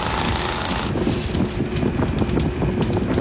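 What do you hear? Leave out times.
Gas-powered ice auger engine running as it drills through lake ice.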